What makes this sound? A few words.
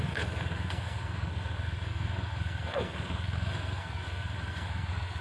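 diesel engine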